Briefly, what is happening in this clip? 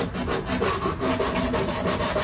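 A copper cold-water line being cut by hand at a wall stub-out: rapid, even rasping strokes of metal on metal.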